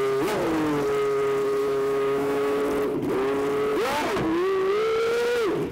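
Peugeot V10 of a three-seat Formula 1 car running at a high, steady idle, its pitch sagging and recovering twice, then rising briefly and dying away near the end: the engine stalls just after a hard start.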